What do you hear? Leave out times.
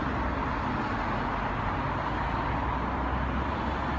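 Mercedes S63 AMG engine idling with a steady low hum.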